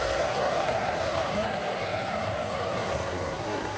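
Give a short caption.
Whine of an RC snowblower's 3660 brushless motor spinning the blower, over a rushing noise of snow being thrown.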